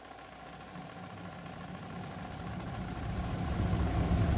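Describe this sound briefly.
Opening of a film soundtrack: a low rumble with faint held tones above it swells steadily from nothing to loud.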